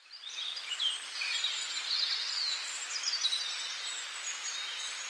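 Small birds chirping and trilling over a steady outdoor hiss, fading in over the first half second.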